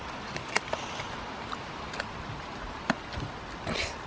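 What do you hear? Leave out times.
Dogs chewing raw chicken wings: scattered crunches and clicks of teeth on bone and gristle, over a steady background hiss.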